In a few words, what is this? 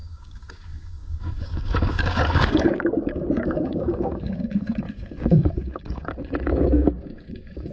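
water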